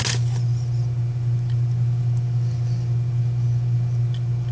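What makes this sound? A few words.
handling noise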